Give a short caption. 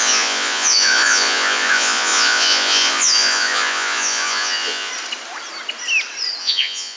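Several wild birds calling.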